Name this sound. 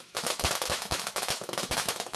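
firework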